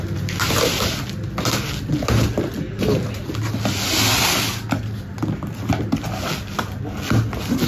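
Cardboard carton being torn open by hand: cardboard and packing tape ripping and rustling, with a longer tear around the middle and several sharp knocks as the flaps are pulled back.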